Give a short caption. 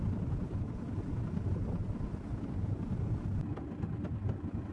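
Homemade motorised rail cart rolling along railway tracks: a steady, loud rumble of its small engine and wheels running on the rails.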